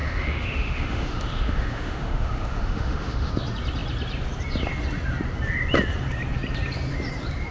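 Footsteps on a gravel woodland path, a regular series of short crunches, with songbirds singing warbling phrases throughout, loudest about six seconds in. A steady low rumble runs underneath.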